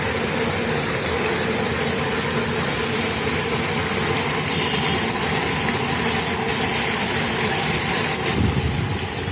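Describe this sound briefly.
Geyser-jet water fountain running: a steady hiss of water shooting up and splashing down.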